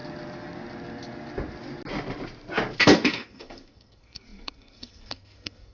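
A loud wooden bump and rattle about three seconds in, followed by scattered light clicks and taps.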